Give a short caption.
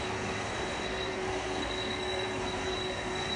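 Boeing 767-300F freighter's twin jet engines running as it taxis in at low speed: a steady jet rush with a high whine held on one pitch and a lower steady hum beneath it.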